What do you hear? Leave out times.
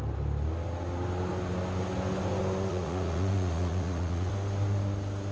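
Jet ski engine running under way with water rushing beneath the hull.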